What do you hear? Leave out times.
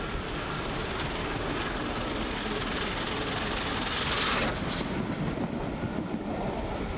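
Peppercorn A1 4-6-2 steam locomotive 60163 Tornado passes at speed while accelerating a passenger train.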